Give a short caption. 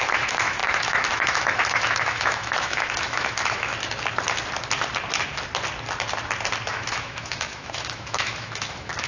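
Audience clapping in unison to a fast, steady beat, ringing in a large hall.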